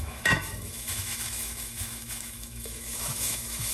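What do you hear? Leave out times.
Seasoned potato slices being set down one by one in a glass baking dish by a hand in a plastic glove: soft taps and clicks on the glass with rustling of the glove.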